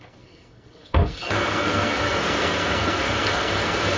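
A light click, then a knock about a second in, then a kitchen tap running steadily into the sink.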